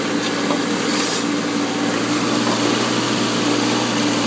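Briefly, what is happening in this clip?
Takeuchi mini excavator's diesel engine running steadily while its hydraulics work the bucket to push soil back into a trench.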